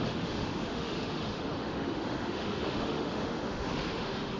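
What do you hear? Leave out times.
Ocean surf breaking and washing over coastal rocks, a steady heavy rush, with wind buffeting the microphone.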